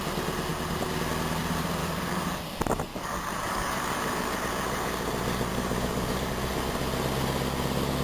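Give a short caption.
Scania R500's 15.6-litre V8 diesel engine heard from inside the cab while driving. Its pitch climbs in steps as it accelerates.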